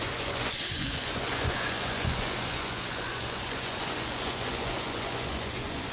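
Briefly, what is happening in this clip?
Steady rain falling.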